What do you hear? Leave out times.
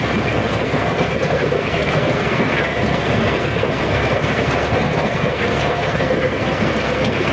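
John Deere 5210 4x4 tractor engine running steadily under load while pulling a rotavator through the soil.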